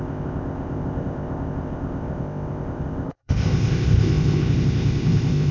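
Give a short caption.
Steady roar of an airliner cabin in flight, heard from a window seat.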